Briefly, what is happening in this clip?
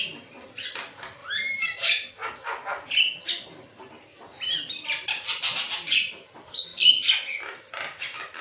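Javan myna (jalak kebo) singing in a continuous, varied chatter: quick runs of harsh notes mixed with short whistles that sweep up and down, with hardly a pause.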